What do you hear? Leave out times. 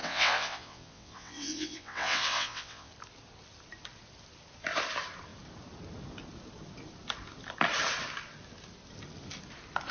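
Thai eggplants being handled in a bowl of water.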